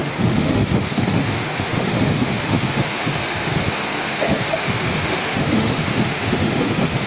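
Heavy rain pouring in a storm, with strong gusts of wind tossing the tree foliage. The gusts buffet the microphone in uneven low rumbles over the steady hiss of the rain.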